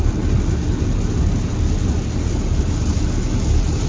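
Car driving on a wet road, heard from inside the cabin: a steady, loud low rumble of tyres and engine.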